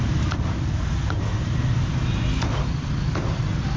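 Cleaver chopping roast pork on a chopping block: four sharp strikes, about a second apart. They sit over a steady low rumble of street traffic.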